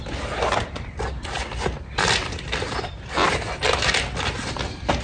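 27.5-inch knobby fat-bike tire being worked onto its rim by hand, the rubber bead rubbing and scuffing against the rim in short, irregular bursts, the loudest about two and four seconds in.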